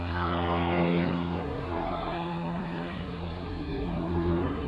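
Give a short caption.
Piston engine and propeller of an aerobatic plane flying display manoeuvres overhead.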